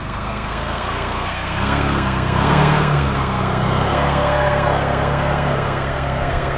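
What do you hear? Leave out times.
A sharp click as the UTV door shuts.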